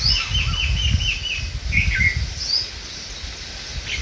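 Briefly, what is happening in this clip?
Small birds chirping and calling again and again, with one fast repeated trill, over an outdoor background.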